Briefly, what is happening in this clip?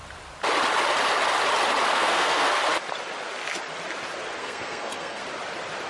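Flowing stream water.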